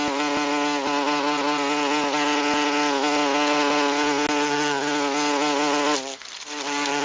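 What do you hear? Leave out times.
Wasp buzzing: a steady, slightly wavering pitched drone of beating wings.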